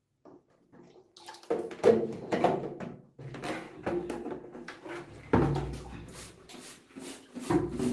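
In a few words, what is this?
spray bottle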